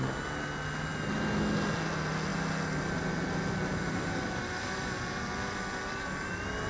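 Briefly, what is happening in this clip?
RC Logger Xtreme quadcopter's electric motors and propellers whirring in flight, flying on cracked, damaged 138 mm props. The pitch wavers up and down as the throttle changes, heard close up from the camera mounted on the quad.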